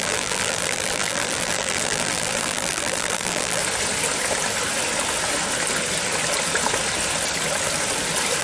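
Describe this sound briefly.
Small forest stream running over rocks: a steady, even rush of water.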